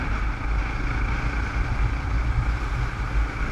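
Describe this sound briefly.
Dual-sport motorcycle engine running under way on a gravel road, with wind rumbling on the helmet-mounted camera. The engine note climbs several times as the rider opens the throttle.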